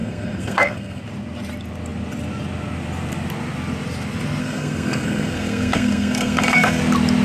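Clicks of a clear plastic box lid being unclipped and lifted: one sharp snap about half a second in and a few more clicks near the end, over a steady low hum that slowly grows louder.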